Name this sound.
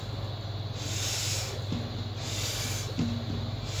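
blowing through straw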